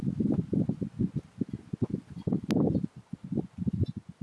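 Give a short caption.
Storm wind buffeting the microphone in rapid, irregular low thumps.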